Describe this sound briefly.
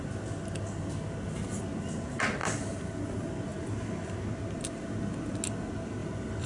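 Metal tweezers clicking against small plastic model-kit parts.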